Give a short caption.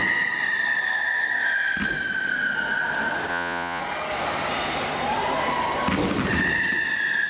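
Display fireworks going off.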